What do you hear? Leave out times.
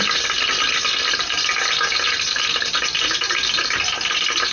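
Onion frying in hot oil in a rice cooker's inner pot: a steady dense sizzle and crackle of spattering oil.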